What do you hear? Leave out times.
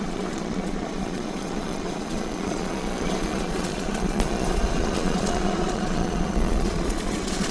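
Electric unicycle riding along a cracked asphalt road: a steady hum from the tyre and motor over a heavy, uneven low rumble of road and wind noise.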